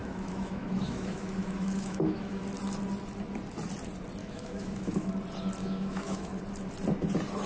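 Hands kneading soft, sticky bun dough in a plastic bowl: faint wet squishing and patting, with one sharper knock about one and a half seconds in, over a steady low hum.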